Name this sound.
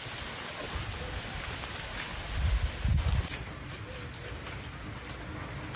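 rooster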